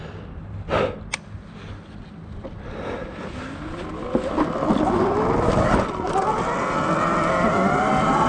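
Sur Ron Light Bee X electric dirt bike's motor whine rising in pitch as the bike speeds up from about three seconds in, then holding fairly steady at speed. Two sharp knocks about a second in.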